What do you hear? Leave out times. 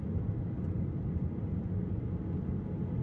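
Steady cabin noise of an Airbus A319 on approach, heard from a window seat over the wing: a low rumble of the engines and airflow, with a faint hum that fades in and out.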